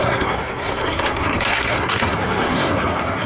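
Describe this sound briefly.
Hard plastic knocks, clicks and rattles as a Bruder Liebherr toy wheel loader is handled on a toy low-loader trailer.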